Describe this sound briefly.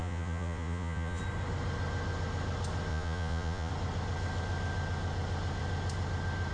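Diesel-electric freight locomotive running.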